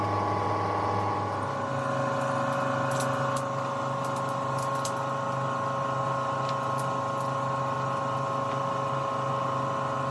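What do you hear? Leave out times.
Open two-roll rubber mixing mill running, a steady machine drone of motor and gearing with several held tones and a few faint ticks.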